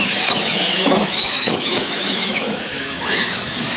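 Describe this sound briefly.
Electric radio-controlled monster trucks racing, their motors and gears whining up and down in pitch, with several knocks as the trucks hit and land off the jumps.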